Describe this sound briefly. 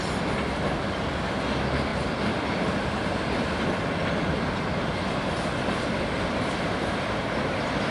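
A freight train of covered hopper wagons hauled by a red electric locomotive rolling past, with a steady rumble of wheels on rail.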